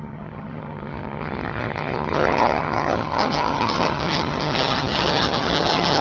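Jet aircraft flying over, its loud engine noise swelling steadily, with a crackle in it as it gets closer.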